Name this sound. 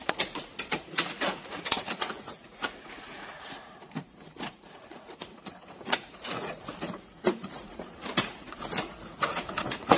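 wire handling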